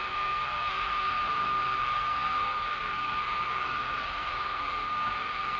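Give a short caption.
Rotating electrical machine on an engineering-lab panel running at speed with a steady high-pitched whine that holds one pitch, over a constant hiss.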